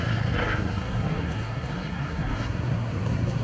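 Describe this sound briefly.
Street traffic: motorbikes and cars passing on a town road, a steady rumble and hiss that changes abruptly a couple of times.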